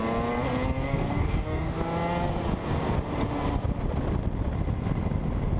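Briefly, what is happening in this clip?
Rotax 125cc two-stroke kart engine running hard under the driver, revs rising and falling through the corners.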